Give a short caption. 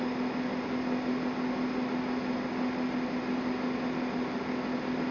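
Steady whirring hum of a home-movie film projector running, with a constant low tone and an even hiss.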